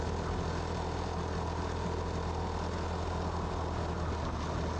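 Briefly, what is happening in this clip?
Small dirt bike engine running steadily under way.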